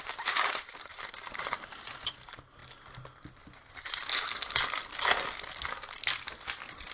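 Plastic trading-card packaging crinkling and tearing as it is opened by hand, in irregular rustles with a short lull about two and a half seconds in.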